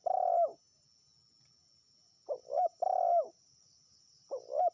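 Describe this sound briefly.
Spotted dove cooing.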